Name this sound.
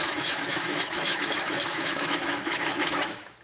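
pencil sharpener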